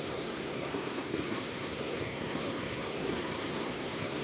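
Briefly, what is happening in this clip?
Shallow water rushing steadily over a stone water gate.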